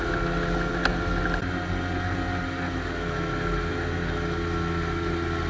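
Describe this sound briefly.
Motorboat engine running steadily at speed while towing a tube, its pitch wavering a little, over the rush of the wake and wind.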